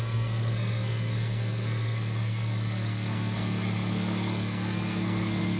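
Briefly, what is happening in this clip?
Engine of heavy mining machinery running steadily at a low, even pitch.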